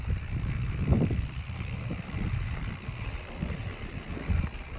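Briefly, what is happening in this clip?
Mountain bike riding over a grassy dirt and gravel trail: tyres rolling, with the bike's frame and parts knocking and rattling over bumps. Wind buffets the microphone.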